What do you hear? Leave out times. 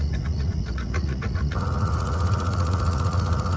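Watch-workshop sounds under a faint steady high whine.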